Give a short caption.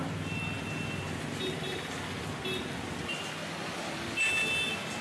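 Street traffic in steady rain: a constant hiss of rain and tyres on wet road under running engines, with about six short, high horn beeps.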